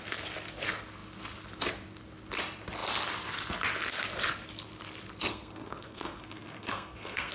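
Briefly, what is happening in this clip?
Glittery slime mixed with floam beads being kneaded, squeezed and stretched by hand: irregular sharp pops and crinkly, crackling squishes in clusters.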